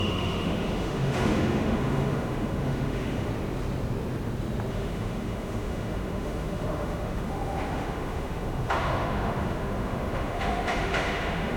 Lithuania, Vilnius, workers in cathedral
cathedral ambience and workers noises
Vilnius district municipality, Lithuania